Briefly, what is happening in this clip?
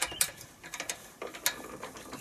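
Irregular metal clicks and ticks of an 8 mm socket ratchet and spanner tightening the throttle-cable clamp bolt on a small four-stroke engine's throttle plate, with a few short high squeaks.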